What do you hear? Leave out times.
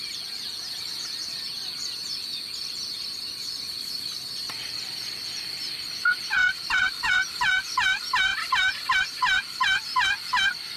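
Turkey yelping.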